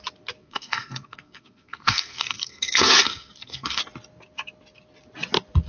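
A foil trading card pack from a mega box being torn open by hand: crinkling and ripping of the wrapper among small handling clicks, with the loudest tear about three seconds in and a soft low thump near the end. A faint steady hum sits underneath.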